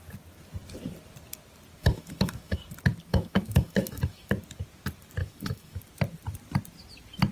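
Irregular light clicks and knocks of small metal parts of a petrol brushcutter engine being handled and fitted together during assembly. They come sparsely at first and grow busier about two seconds in.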